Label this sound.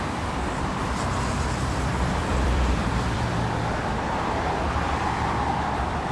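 road traffic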